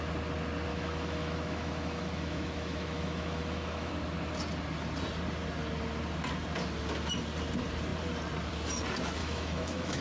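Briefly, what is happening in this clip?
Excavator's diesel engine running steadily while its hydraulic concrete-crusher attachment bites into a reinforced-concrete slab.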